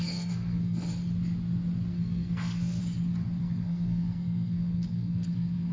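Eating sounds: a few short slurps and chewing noises as wide flat noodles and horse meat are eaten with chopsticks, over a loud steady low hum.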